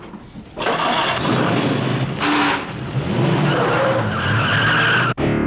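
Jeep CJ's engine revving and its tyres squealing as it takes off hard, laying rubber. Near the end it cuts off suddenly and a falling pitched tone follows.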